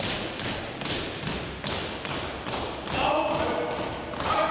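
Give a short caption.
Color guard marching in step on a hard floor.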